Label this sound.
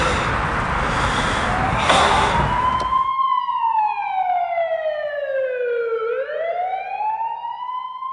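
siren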